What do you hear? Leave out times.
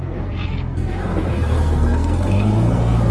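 Land Rover engine running, its low sound rising and falling in revs.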